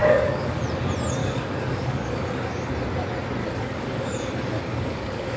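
Steady city ambience heard from high above the streets: a low hum of distant traffic with wind noise. A dog gives a short bark right at the start, and faint high bird chirps come through now and then.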